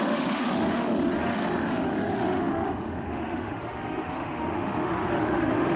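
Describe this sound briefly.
Eurofighter Typhoon's twin EJ200 turbofan engines running at high power as the jet flies a display pass.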